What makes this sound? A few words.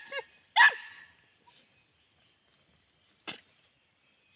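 dog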